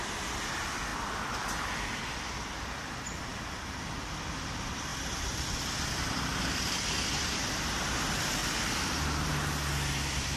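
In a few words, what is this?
road traffic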